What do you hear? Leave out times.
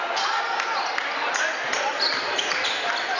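Gym sounds of a basketball game: a ball bouncing on the hardwood court and sneakers squeaking, over steady crowd chatter echoing in the hall.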